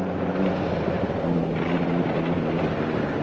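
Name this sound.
snowmobile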